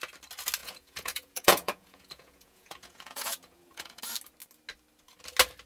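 Metallic clatter and knocks of a steel computer tower case and its parts being handled on a workbench, with two louder clanks, about one and a half seconds in and near the end.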